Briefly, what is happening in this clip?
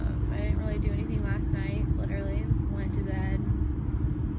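Steady road and engine noise inside a car driving at highway speed.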